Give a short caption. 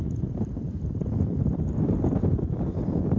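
Wind buffeting the microphone on an open boat deck: a low, uneven rumble with no clear pitch.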